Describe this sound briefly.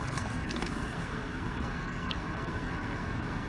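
Steady hum inside a car's cabin, with the engine idling and the fan blowing.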